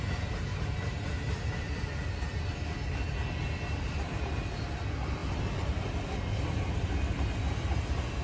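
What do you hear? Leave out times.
Double-stack container cars of a freight train rolling past, a steady low rumble of wheels on rail.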